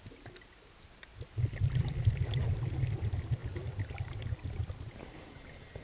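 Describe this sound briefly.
Scuba diver breathing through a regulator.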